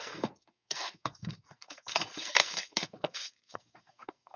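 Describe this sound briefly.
Trading card pack wrappers being torn open by hand, tearing and crinkling in repeated short bursts with brief pauses between.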